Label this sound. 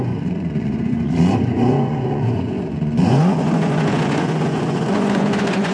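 race car engine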